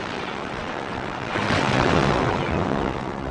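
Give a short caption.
Surf washing onto a sandy beach.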